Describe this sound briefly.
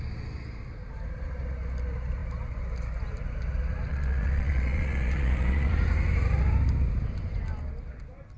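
Wind rumbling on an action camera's microphone outdoors, with faint voices of people around.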